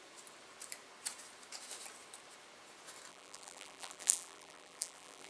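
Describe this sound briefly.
Aluminium can shims being twisted and worked into a padlock's shackle by hand: a scatter of faint, sharp metallic clicks and scratches.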